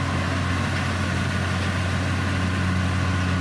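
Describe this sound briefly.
LiuGong motor grader's diesel engine running steadily as the grader pushes soil and gravel with its blade, with a deep, even hum. It grows gradually louder as the machine comes closer.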